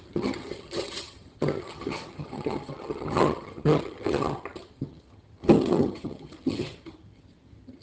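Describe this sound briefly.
A cardboard box and the hard plastic parts of a paint spray gun being handled and unpacked: scattered knocks and clicks with rustling between them.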